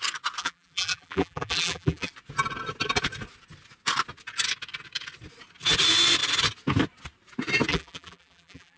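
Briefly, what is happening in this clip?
Steel parts and fasteners being handled and fitted at a wooden bench: irregular clinks, taps and scraping of metal plates, bolts and nuts. A cordless drill runs in a few short bursts.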